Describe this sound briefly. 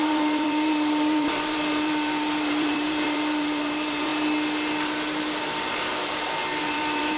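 Pressure washer running steadily, its motor and pump holding one even pitched hum under the loud hiss of the spray on a concrete garage floor.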